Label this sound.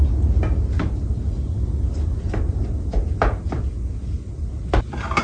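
dishes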